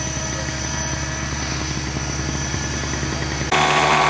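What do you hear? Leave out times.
Radio-controlled Pitts Special biplane's engine and propeller.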